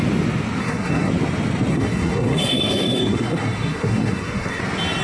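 Road traffic running steadily, with a high horn sounding briefly about halfway through and another horn starting near the end.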